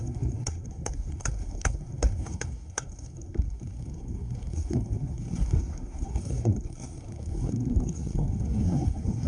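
Strong wind buffeting the microphone over choppy sea water, a dense low rumble throughout. About half a second in comes a run of about seven sharp, evenly spaced clicks.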